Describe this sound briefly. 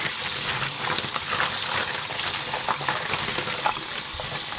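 Cold tap water running into a sink while a hand stirs a pile of small plastic Littlest Pet Shop figures, a steady hiss with scattered light clicks of plastic knocking together.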